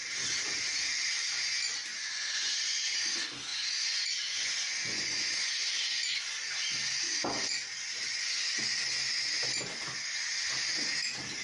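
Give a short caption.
Budgerigar chicks begging with a constant high chirping chorus as they are hand-fed, with a few sharp clinks of the feeding spoon against a small glass jar.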